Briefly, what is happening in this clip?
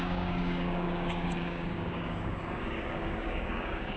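An aircraft flying low overhead.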